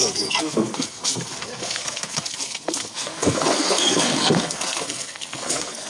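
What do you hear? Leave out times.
A canoe being worked through a channel choked with fallen branches and debris: scattered sharp knocks and cracks of wood against the hull and paddle, over voices talking.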